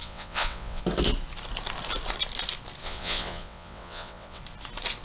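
Foil wrapper of a Panini Mosaic baseball card pack being torn open and crinkled by gloved hands: a couple of sharp crackles in the first second or so, a longer stretch of crinkling in the middle, and another crackle near the end.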